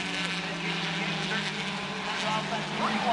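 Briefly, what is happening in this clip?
Four-cylinder stock cars racing on an oval short track, several engines running at once, their pitch rising and falling as the cars pass.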